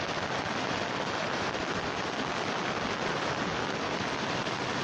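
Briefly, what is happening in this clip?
Steady rush of a swollen, muddy river in flood, fast water churning over itself.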